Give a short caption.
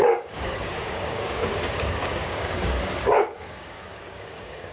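Vacuum cleaner running steadily.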